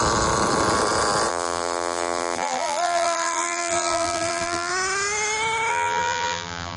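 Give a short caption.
Nitro engine of a Losi 8ight 1/8-scale RC truggy running.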